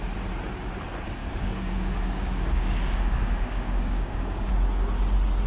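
City road traffic: a low, steady rumble of passing vehicles that grows louder in the second half.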